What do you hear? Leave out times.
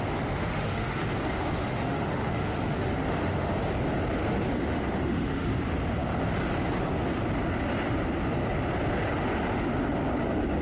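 McDonnell Douglas MD-11 freighter's three turbofan engines.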